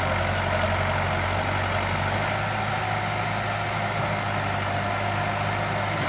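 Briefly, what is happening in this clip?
Diesel engine of an Escorts backhoe loader running steadily at a constant pitch while its backhoe arm loads soil.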